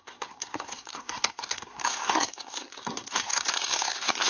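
Light clicks and rustles of a small cardboard blind box being opened, then the foil pouch from inside crinkling as it is handled, the crackle growing denser and louder over the last couple of seconds.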